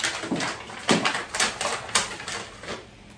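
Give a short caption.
Handling noises as items are picked up and moved.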